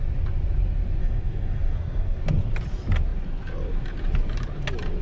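Car rolling slowly over a rough dirt road, heard from inside the cabin: a steady low rumble, with scattered clicks and knocks from about halfway through.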